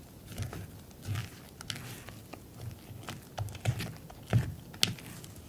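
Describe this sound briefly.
Yellow silicone spatula folding sifted flour into thick butter-and-egg pound-cake batter in a glass bowl: irregular soft thuds and squishes of the batter, with sharp clicks where the spatula knocks against the glass.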